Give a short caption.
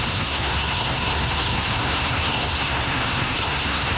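Large vertical band saw running steadily while its blade rips lengthwise through a timber plank, a constant low hum under a steady high whine.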